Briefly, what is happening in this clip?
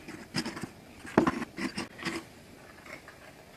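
Hands fitting and handling the stiff printed board pieces of a 3D puzzle model house on a tabletop: scraping, rubbing and clicking in a few short bursts, with scattered light taps between them.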